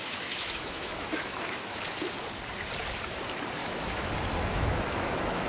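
Light chop on Lake Superior washing against the shore, a steady wash of small waves; a low rumble joins in from about four seconds in and grows.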